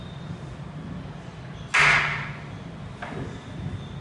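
A single sharp clack from a wall-mounted fold-down table's mechanism, about two seconds in, with a short ringing tail; a much fainter click follows about a second later.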